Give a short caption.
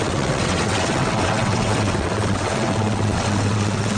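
Sikorsky VH-3D Sea King helicopter hovering low on its landing approach: a loud, steady rotor and engine noise with a high steady whine over it.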